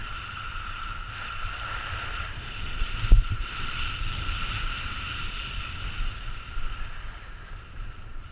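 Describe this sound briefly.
Wind buffeting an action camera's microphone on a skier descending a groomed piste, with the skis scraping over packed snow and a high whistle that comes and goes.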